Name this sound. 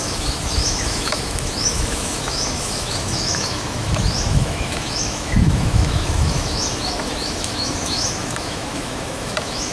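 bird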